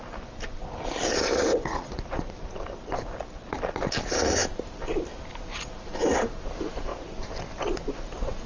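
Close-miked wet chewing of spicy stir-fried instant noodles, with many small mouth clicks. Three short, louder noisy slurps or intakes of breath come about one, four and six seconds in.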